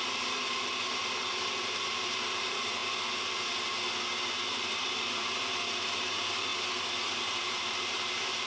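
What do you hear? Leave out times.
Centrifugal gold concentrator running steadily with the wash water and crushed ore slurry going through it: a constant machine whir with no change.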